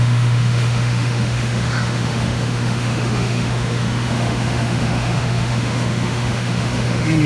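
A steady low hum of machinery, with faint indistinct voices in the background.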